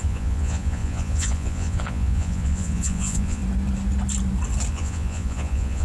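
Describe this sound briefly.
A person chewing and biting into a mouthful of salad close to the microphone, with scattered crisp clicks and crunches.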